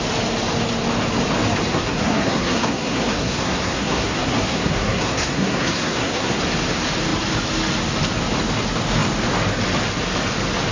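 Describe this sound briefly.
Automatic multi-layer stator coil winding machine running, its spindle spinning to wind wire onto the coil forms, with a steady, loud mechanical noise from it and the surrounding winding machines.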